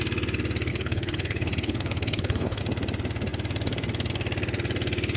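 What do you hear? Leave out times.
A small boat's motor running steadily, a low hum with a fast, even pulse.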